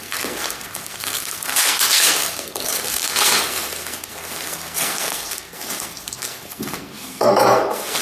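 Plastic shrink wrap and packing sheet being torn and crumpled by hand as a metal pipe coupling is unwrapped, in irregular crinkling bursts. The loudest event is a sudden louder burst about three-quarters of the way through.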